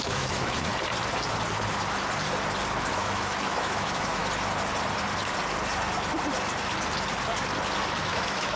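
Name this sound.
running water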